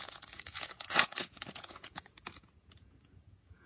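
Foil wrapper of a Topps Formula 1 trading-card pack being torn open and crinkled by hand: a dense crackle, loudest about a second in, trailing off after about two and a half seconds.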